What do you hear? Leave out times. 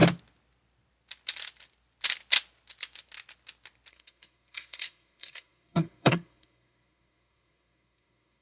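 3x3 speed cube being turned very fast by hand: quick bursts of plastic clicking and clacking with short pauses between them.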